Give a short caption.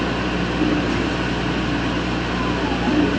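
Laser cutter running while it cuts cherry wood: a steady machine hum from its fans and air-assist pump. Faint whining tones from the gantry's motors glide up and down now and then as the head traces the cut.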